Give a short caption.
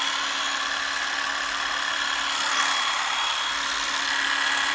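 Hitachi 12V cordless drill-driver spinning free with no load, its motor giving a steady, smooth whine: it runs very quietly, with no rough noise.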